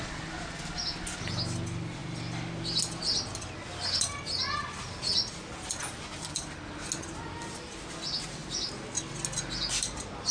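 Hand scissors snipping grass close to the ground, irregular sharp clicks, with small birds chirping over and over.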